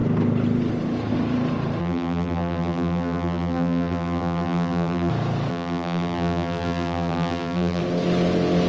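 Small outboard motor on a dinghy running steadily under way. Its note changes a little near the end.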